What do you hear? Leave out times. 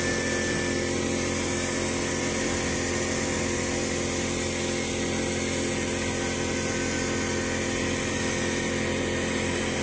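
Air-powered gravity-feed spray gun hissing as it sprays paint, over the steady hum of an air compressor running.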